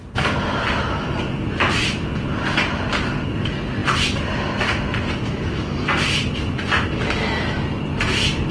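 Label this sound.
footsteps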